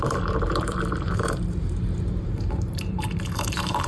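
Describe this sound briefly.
Water pouring from a stainless-steel electric kettle into ceramic mugs.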